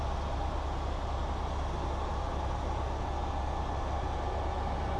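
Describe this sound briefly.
Light helicopter in flight heard from inside the cabin.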